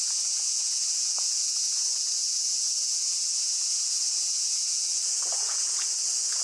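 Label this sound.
cicadas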